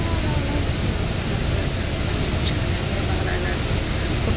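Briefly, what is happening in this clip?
Steady low rumble of a bus heard from inside the passenger cabin, with faint voices over it.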